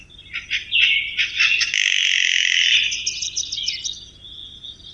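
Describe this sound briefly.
Wild animal calls in a forest.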